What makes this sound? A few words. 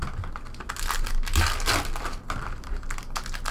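card pack wrapper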